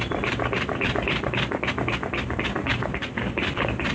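Pump-mist bottle of Mario Badescu facial spray spritzed onto the face over and over in quick, faint, short hisses, several a second.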